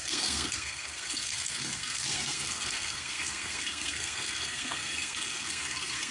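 Bathroom sink tap turned on and running steadily into the basin, as water is used to wet the face before shaving.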